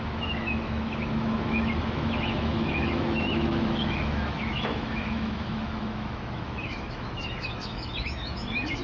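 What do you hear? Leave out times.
Songbirds chirping over a steady low outdoor rumble.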